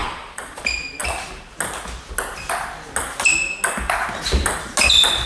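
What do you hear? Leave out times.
Table tennis rally.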